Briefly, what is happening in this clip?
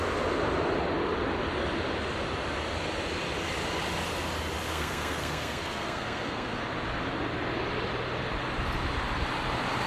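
Boeing 737 MAX 8 jet's CFM LEAP-1B turbofan engines at takeoff power as the airliner rolls down the runway and climbs away. The sound is a continuous jet roar.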